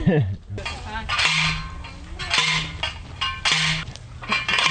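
Manual post driver pounding a steel T-post into the ground: four metal clanks about a second apart, each ringing briefly.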